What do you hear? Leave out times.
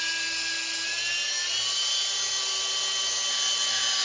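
Handheld rotary tool with a grinding bit running, its motor whining steadily while it grinds down a small model part.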